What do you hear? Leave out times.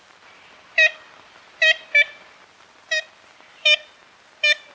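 Ivory-billed woodpecker giving its nasal, tin-horn-like 'kent' calls.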